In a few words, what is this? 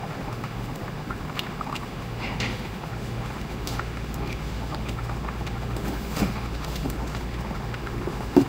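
simmering pot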